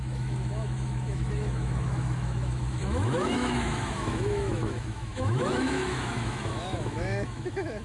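Dodge Challenger SRT's supercharged V8 idling, then revved hard twice, about two and a half seconds in and again about five seconds in, each rev rising sharply and falling back to idle. Voices come in near the end.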